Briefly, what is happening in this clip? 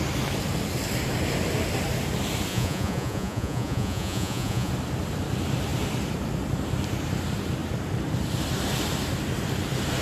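Wind buffeting the microphone and river water rushing and splashing along the hull of a moving boat.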